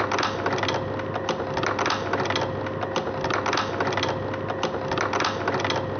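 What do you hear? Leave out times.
Slide projector running: a steady hum with a constant tone, under a continuous rapid clicking and clattering of its slide-changing mechanism.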